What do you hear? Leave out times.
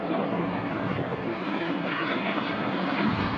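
Boeing 787-8 Dreamliner on final approach with gear down.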